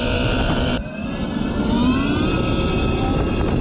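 Simulated engine sound played through the Segway GoKart Pro 2's built-in engine speaker. A steady note cuts off about a second in, then the pitch rises and levels off as the accelerator is pressed.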